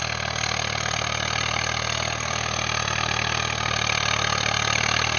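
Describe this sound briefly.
Swaraj 855 tractor's three-cylinder diesel engine running steadily under load while driving a Maschio rotavator through the soil.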